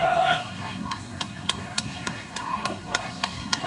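Voices shouting at a football game: one long call at the start, then short shouts mixed with a quick run of sharp claps.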